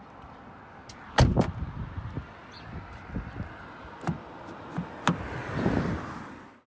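Driver's door of a VW Golf Mk7 slammed shut about one and a half seconds in, the slam-lock coding making the central locking lock as it closes. Then come a few sharp clicks as the outside door handle is pulled on the locked door.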